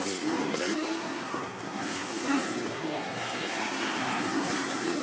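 Motocross bikes racing past, several engines at once, their pitch rising and falling as the riders rev and shift.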